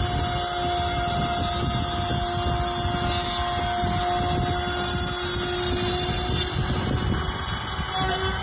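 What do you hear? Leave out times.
CNC router spindle running steadily with a high whine while its cutter engraves into a cylinder turned on the rotary axis, over a rough scraping noise of the cut.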